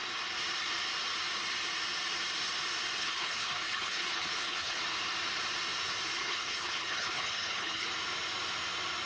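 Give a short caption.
Boeing 737-800's twin CFM56-7B turbofans running at takeoff thrust during the takeoff roll: a steady, loud jet noise with many whining fan tones.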